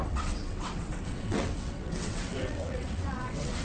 refrath, lustheide, supermarkt
mittags, betrieb an kasse im supermarkt
soundmap nrw - social ambiences - sound in public spaces - in & outdoor nearfield recordings